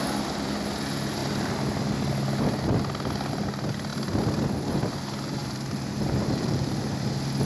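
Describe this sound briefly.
Helicopter running close by at low height, a steady droning hum with the fast thudding of its rotor.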